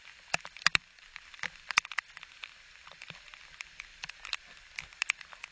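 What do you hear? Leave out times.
Water drops from rain and waterfall spray striking the GoPro's housing in many irregular sharp ticks over a steady hiss of falling water.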